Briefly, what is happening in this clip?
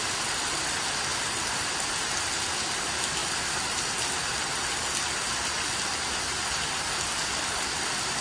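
Steady rain falling, an even hiss with a few faint drop ticks now and then.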